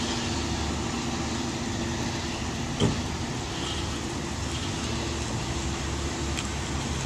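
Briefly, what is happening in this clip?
Diesel commuter train pulling away from a station platform: a steady low rumble with faint wheel-on-rail clicks as it draws off.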